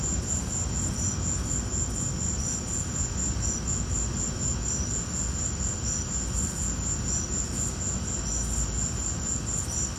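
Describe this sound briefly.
Crickets chirping: one continuous, very fast high trill.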